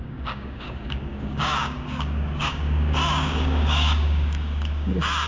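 A bird calling repeatedly: short, harsh caws about once a second, over a steady low hum.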